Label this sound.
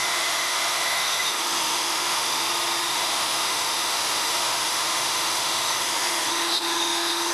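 CNC router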